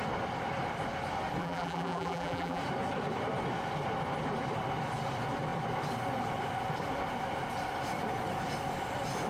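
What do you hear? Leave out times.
Running noise inside a JR East E233-6000 series commuter train between stations: low wheel-on-rail rumble under a steady hum.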